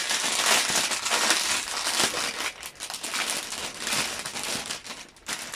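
Clear plastic packaging around bags of diamond painting drills crinkling and crackling as it is handled, growing fainter toward the end.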